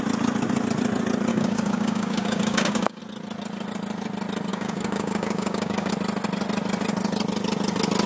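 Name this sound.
engine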